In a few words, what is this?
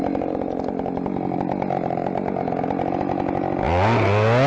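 chainsaw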